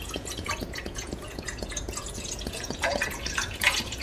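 Liquid poured from a plastic bottle into a pan of water, splashing in a quick patter of small drips and splashes that grows louder over the last second or so.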